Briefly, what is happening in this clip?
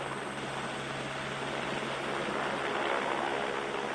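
Single-engine AS350-type light helicopter, its turbine whine rising slowly as it spools up with the rotor turning.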